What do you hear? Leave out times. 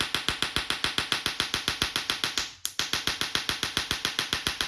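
A Tesla coil firing sparks in a rapid, even train of sharp snaps.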